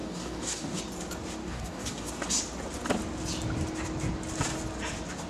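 Scuffling of two people play-fighting: short scrapes and steps of shoes on pavement and swishes of clothing, scattered irregularly, over a steady low electrical hum.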